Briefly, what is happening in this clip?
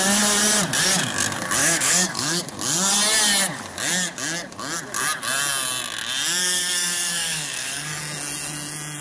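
The 26 cc two-stroke petrol engine of an RC speedboat, running fast on the water. Its note rises and falls again and again as the throttle is worked through turns.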